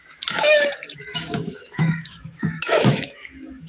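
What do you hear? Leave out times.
Steel ladle stirring thick chicken curry gravy in an aluminium pot: wet squelching and sloshing in a few separate strokes.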